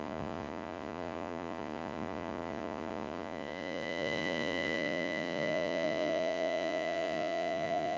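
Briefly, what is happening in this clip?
Steady train noise with a constant hum.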